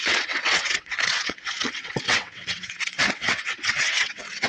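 Plastic courier mailer bag crinkling and rustling as hands pull at it and tear it open, a dense run of irregular crackles.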